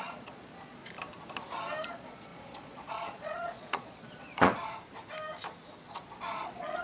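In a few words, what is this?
chicken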